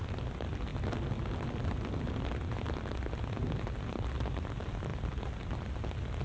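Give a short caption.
Heavy rain falling steadily, full of sharp individual drop hits.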